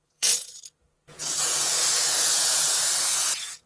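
A sharp clink of metal on glass about half a second in, then a WD-40 aerosol can spraying onto the guitar's tuning machines in a steady hiss for about two and a half seconds before it cuts off.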